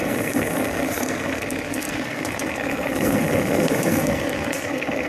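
Fire burning on a model fuel tank, with a few sharp crackles and pops, over a steady mechanical hum.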